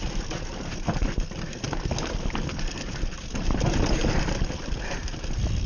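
YT Capra enduro mountain bike descending a rocky trail: tyres rumbling over rock and dirt, with a quick, irregular clatter of knocks and rattles from the bike as it hits the rocks.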